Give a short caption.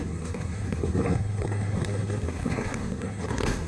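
Packaging and plastic containers being handled while a box is unpacked: rustling and a few sharp knocks.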